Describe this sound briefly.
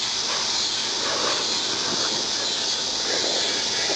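A steady, high-pitched chorus of insects.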